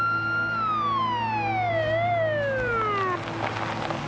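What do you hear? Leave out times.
Police car siren wailing.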